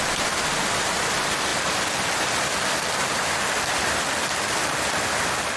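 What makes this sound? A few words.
rain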